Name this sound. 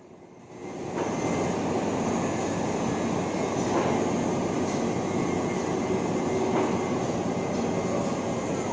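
machinery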